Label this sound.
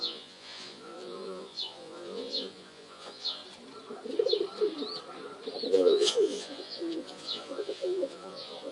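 pigeon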